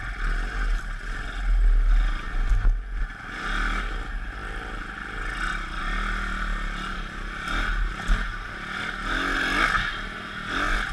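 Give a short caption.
Pit bike's 160cc YX single-cylinder four-stroke engine revving up and easing off again and again while riding a rough dirt trail, with the bike rattling over the bumps and a heavy low rumble.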